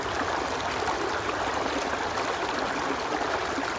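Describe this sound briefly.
Small rocky stream cascading over boulders, a steady rushing of water with no let-up.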